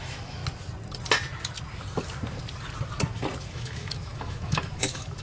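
Metal spoons and forks clinking and scraping as several people eat from a shared spread, with scattered sharp clinks about a second apart over a steady low background rumble.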